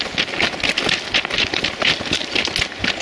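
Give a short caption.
Footsteps crunching on railway track ballast, a quick irregular run of gravel crunches from someone walking along the line.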